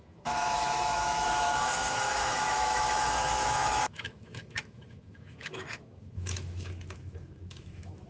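Small electric gear motor of a homemade RC truck whining steadily, starting about half a second in and cutting off abruptly about four seconds in. Faint scattered clicks and ticks follow.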